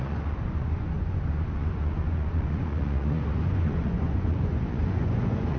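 Steady low rumble of vehicles on the street, growing a little louder toward the end as a car drives past.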